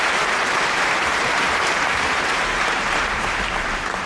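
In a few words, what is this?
applause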